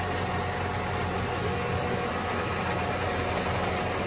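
Tractor engine running steadily under load, heard from inside the closed cab, as the tractor creeps forward pulling on a stretching kinetic recovery rope.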